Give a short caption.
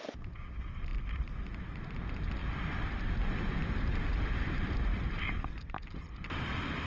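Wind rumbling on a GoPro's microphone while riding downhill on a snowboard, with the board hissing and scraping over the snow.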